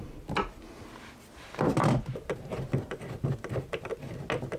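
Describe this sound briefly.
Hands working a screwdriver and cables at the screw terminals of an MPPT solar charge controller: scattered clicks, knocks and rubbing of wire and tool.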